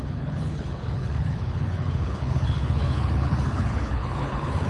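An engine running steadily, a low rumble that grows louder from about one and a half seconds in.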